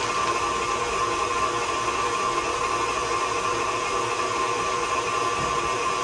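KitchenAid tilt-head stand mixer running steadily, its motor whirring as it mixes banana bread batter.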